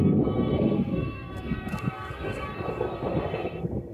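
DIC-40 rail maintenance vehicle's horn sounding one long steady blast that cuts off just before four seconds in. A loud low rumble sits under it in the first half-second.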